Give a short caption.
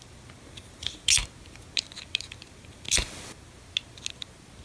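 Small flathead screwdriver working a tiny screw in a Marlin Model 15YN rifle bolt: scattered light metal clicks and scrapes.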